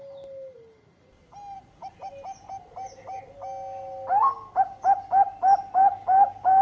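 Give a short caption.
Zebra dove (perkutut) singing.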